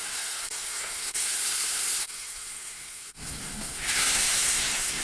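Tempering sizzling in hot sesame oil in a metal kadai: mustard seeds, dried red chillies and curry leaves frying. About four seconds in, boiled pumpkin vathal with its water is tipped into the oil and the sizzle grows louder and brighter.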